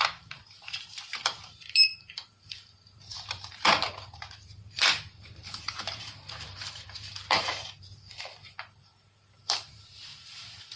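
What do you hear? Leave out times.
Hard plastic clicks and clatter: a few separate sharp clicks.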